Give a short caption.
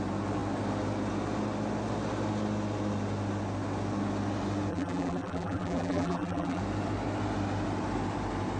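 Tractor-driven Al-Shehbaz wheat thresher running steadily while wheat stalks are fed into it. It is a loud, continuous machine drone of the tractor engine and threshing drum, with its pitch drifting slightly.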